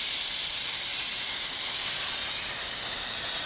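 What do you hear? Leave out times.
Steady hiss of hot air blowing from the nozzle of a Miller Weldmaster 112 Extreme hot-air seam welder as its head carriage welds acrylic tape along a seam.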